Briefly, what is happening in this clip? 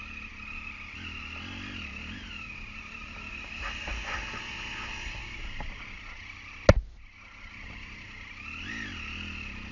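Triumph Tiger 800 XC's three-cylinder engine running at low speed, its revs rising and falling with the throttle.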